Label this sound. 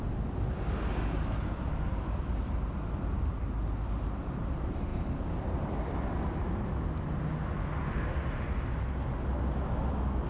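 road traffic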